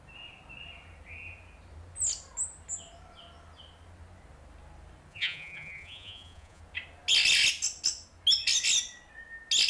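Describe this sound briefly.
Orange-headed thrush singing in bursts.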